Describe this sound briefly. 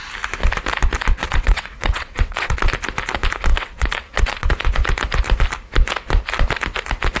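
Black leather gloves creaking and crackling as they are flexed and rubbed right beside a binaural dummy-head microphone.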